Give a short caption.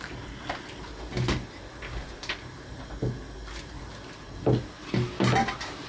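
Scattered knocks and clinks of kitchenware, a metal tray and a pan on a portable gas stove, as fresh noodles are handled and moved into the pan of water. There are about ten separate knocks.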